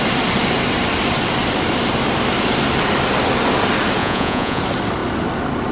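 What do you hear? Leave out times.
Automated car wash spraying water over the car, heard from inside the cabin as a steady rushing hiss.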